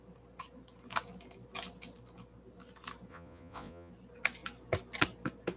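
Trading cards and a foil pack wrapper being handled: irregular small clicks and crinkles that begin about half a second in and come more often toward the end.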